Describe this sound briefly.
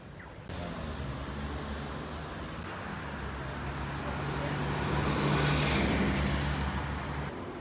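Road traffic.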